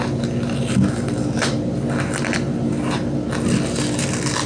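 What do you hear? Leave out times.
Yellow foam kitchen sponge being plucked and torn apart by fingers, pulled away from its green scouring pad: irregular soft tearing, crunching and little clicks.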